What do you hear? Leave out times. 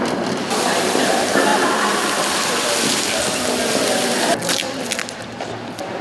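Indistinct voices and the bustle of people moving about and handling cardboard boxes.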